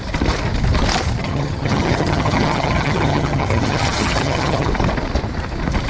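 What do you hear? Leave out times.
Wind rushing over the camera microphone and tyres rumbling over dirt as a downhill mountain bike descends at speed, with many short knocks and rattles from the bike.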